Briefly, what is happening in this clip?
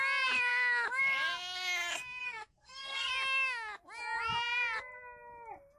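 Domestic cats meowing over and over, one long drawn-out meow after another with short gaps.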